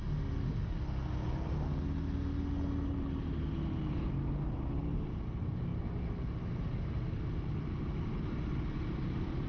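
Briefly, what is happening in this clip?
Brixton motorcycle's engine running while riding.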